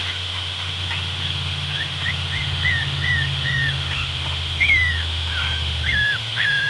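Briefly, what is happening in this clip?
Very young miniature pinscher puppies squeaking and whining in short, high, wavering cries, scattered throughout, over a steady high-pitched drone.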